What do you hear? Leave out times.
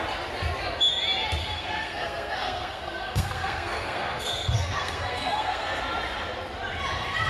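Volleyball play in a gymnasium: a string of separate sharp thuds of the ball being struck, spread irregularly through the rally, with a steady murmur of voices in the hall.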